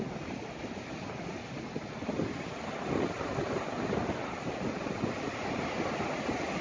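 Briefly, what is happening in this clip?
Small waves breaking and washing up on a sandy beach, with wind on the microphone.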